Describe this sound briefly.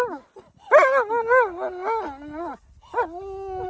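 German Shepherd vocalizing while tugging on a stick, giving a string of long, wavering, high-pitched whining cries with short gaps between them.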